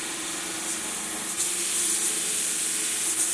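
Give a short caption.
Milling machine end mill cutting aluminum plate under a coolant-mist spray: a steady hiss from the mist nozzle over the spindle's hum and the cutting noise. The sound shifts abruptly several times as one cut gives way to another.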